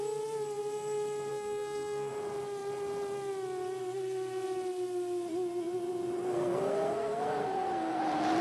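Motors and propellers of a 7-inch FPV quadcopter humming steadily, the pitch drifting gently with the throttle. About six seconds in, a rush of air joins the hum, which wobbles up and down as the quad dives.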